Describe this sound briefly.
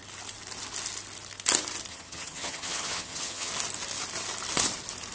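Plastic courier mailer bag crinkling and tearing as it is pulled open by hand.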